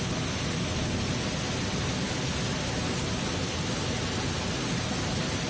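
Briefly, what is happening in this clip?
Muddy floodwater from heavy rain rushing in a torrent over rocks and down a cascade, a loud, steady rush of water.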